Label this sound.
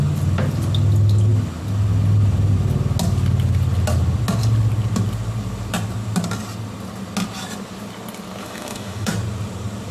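boiling water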